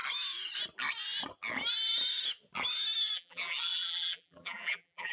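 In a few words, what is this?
pig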